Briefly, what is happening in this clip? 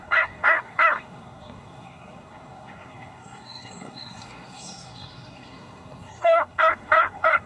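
Wild turkey calling.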